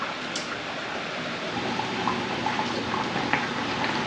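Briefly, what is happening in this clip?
Breaded chicken pieces deep-frying in hot canola oil in a pot, a steady sizzle with small crackling pops. A few sharp clicks of metal tongs against the pot.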